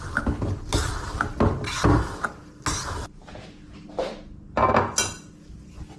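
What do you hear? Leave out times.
Kitchenware being handled: a metal skimmer and spoon clinking against stainless steel bowls, and pots and a glass baking dish knocked and set down. It is a run of small clicks and clatters.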